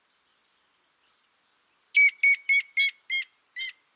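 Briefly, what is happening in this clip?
Grey-headed woodpecker singing three separate runs of clear, evenly spaced whistled notes. The first two runs are short and fade away.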